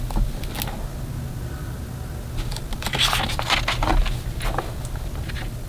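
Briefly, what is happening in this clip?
Thick pages of a hardcover photobook being handled and turned by hand: paper rustles and soft taps in about four separate bursts, over a faint steady low hum.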